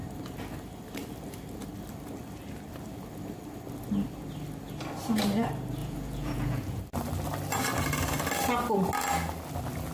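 Soup simmering in a stainless steel pot while chopsticks and a ladle stir it and knock against the pot. A low, steady simmer with light clicks runs for about eight seconds, then after a sudden cut there is louder stirring and clatter.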